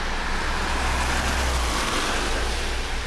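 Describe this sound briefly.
Steady rain with a low traffic rumble.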